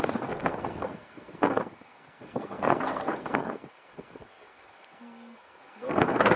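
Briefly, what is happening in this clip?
Wind buffeting the camera microphone in uneven gusts.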